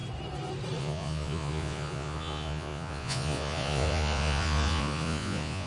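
Low rumble of a motor vehicle engine running close by. It swells louder about three and a half seconds in, then eases off near the end.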